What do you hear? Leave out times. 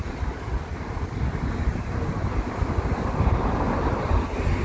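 Outdoor road traffic: a vehicle engine running with a steady low hum.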